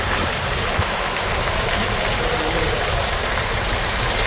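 Heavy rain falling steadily on a roof and wet ground, with water streaming off the roof edge.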